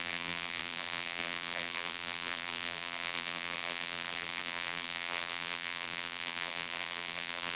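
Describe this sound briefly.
Hailstorm: hail and heavy rain pelting the ground and the house, a dense, steady hiss of countless small impacts.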